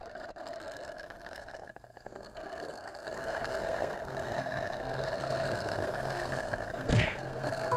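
Iced blended drink being sucked hard through two straws: a steady, hissing slurp that grows louder after the first few seconds, with one brief sharp sweep near the end.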